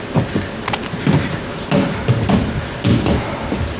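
Scattered, fairly quiet knocks and thumps, about two a second, as people climb into a cardboard rocket prop; the strongest knocks come about two and three seconds in.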